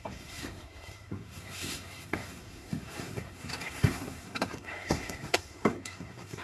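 Scattered knocks, clunks and rustles as someone climbs up the step onto the seat of a T-25A tractor whose engine is not yet running, over a steady low hum.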